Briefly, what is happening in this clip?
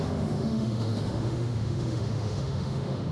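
A field of street stock race cars running hard together at racing speed, their engines blending into one loud, steady drone.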